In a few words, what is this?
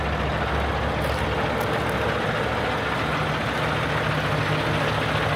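truck engine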